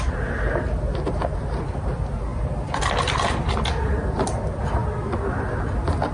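Small stamp-game tiles clicking as they are picked out of a wooden box and set down on a mat: a quick cluster of light clicks at the start, another about three seconds in, and a single click about a second later.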